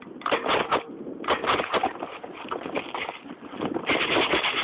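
Conifer twigs and needles brushing and scraping against a gun-mounted phone camera as it is pushed through dense undergrowth, with crackling handling noise on the microphone. It comes in repeated bursts, the longest about three-quarters of the way through.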